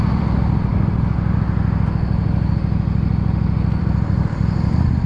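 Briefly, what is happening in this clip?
Yamaha V Star 650 Custom's air-cooled V-twin running under a rider at steady cruising speed, with wind noise underneath.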